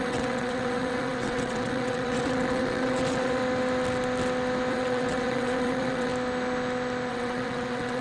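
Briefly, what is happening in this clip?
PopWing flying wing's electric motor and propeller running at a steady throttle in flight, picked up by the onboard camera's microphone.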